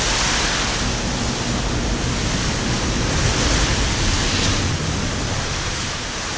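Steady rushing wind noise on the microphone, with a deep rumble.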